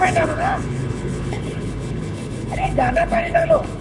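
Scrubbing and scraping against stone paving, many quick rubbing strokes in a row. Two high wavering cries rise over it, one at the very start and a longer one about three seconds in.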